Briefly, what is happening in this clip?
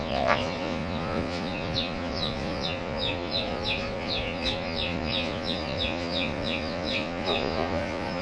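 Chickens and small birds calling: rapid high chirps go on throughout, with a few lower clucking calls.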